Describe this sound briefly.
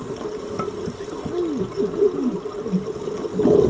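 Scuba breathing heard underwater.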